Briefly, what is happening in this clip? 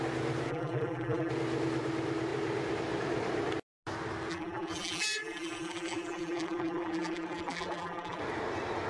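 NS 2200-class diesel-electric locomotive running steadily as it hauls a train of carriages past, its engine note shifting up slightly as it gets under way, with the carriages rolling along the track.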